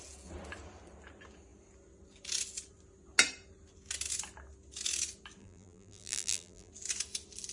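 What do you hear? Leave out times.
A knife slicing through an onion held in the hand.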